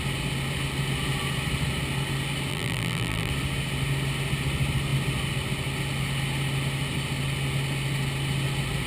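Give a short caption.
Robinson R44 Raven II helicopter in flight, heard inside the cabin: its six-cylinder Lycoming piston engine and rotors running evenly, a strong steady low hum over a constant hiss.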